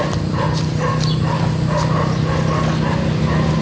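A steady low motor hum, with short high calls repeating over it.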